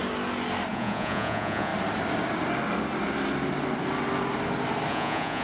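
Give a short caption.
Engines of several demo race cars running around an oval track, a continuous blend of engine noise rising and falling in pitch as they rev.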